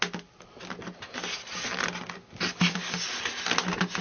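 Hands handling and rubbing a styrofoam RC jet fuselage: scraping and crinkling with scattered clicks, busier in the second half, over a faint steady low hum.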